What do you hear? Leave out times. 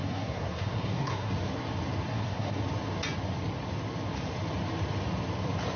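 Fish simmering in sauce in a frying pan, stirred with a metal spatula that clicks against the pan a few times, over a steady low rumble.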